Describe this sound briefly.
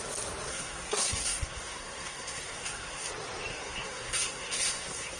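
Steady insect buzzing.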